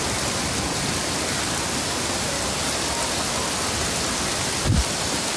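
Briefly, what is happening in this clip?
Steady hiss of falling rain.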